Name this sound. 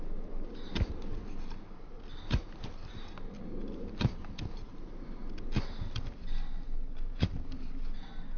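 knife cutting wood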